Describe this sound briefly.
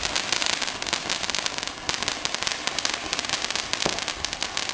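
Ground fountain fireworks spraying sparks with a continuous dense crackling hiss.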